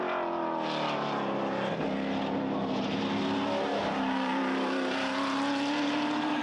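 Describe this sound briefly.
Racing sports sedan engines running hard, pitch climbing as they rev and dropping back at each gear change, over several passes.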